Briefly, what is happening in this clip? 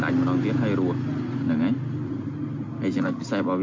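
A person's voice talking in short phrases over a steady low hum.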